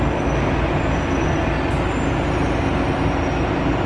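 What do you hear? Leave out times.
Metro train running, heard from inside the carriage: a steady rumble and hum of the car in motion.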